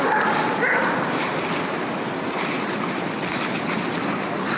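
Pigs jostling nose to nose, with two short squealing calls about half a second apart near the start, then the rustle of trotters through dry fallen leaves.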